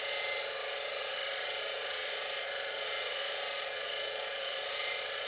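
Bench grinder running with a CBN wheel while a steel woodturning gouge is held to it, grinding back the wings of a fingernail profile: a steady motor hum under an even grinding noise.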